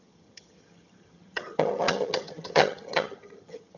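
Glass nail polish bottles clinking and clattering as they are handled and sorted through. A quick run of clicks starts about one and a half seconds in, with a sharper knock at the end.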